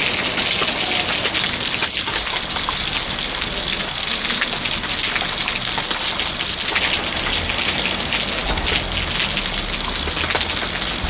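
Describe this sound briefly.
Steady rain falling on wet stone paving: an even hiss with many small drop ticks.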